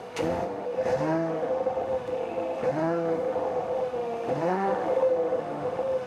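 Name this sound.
car exhaust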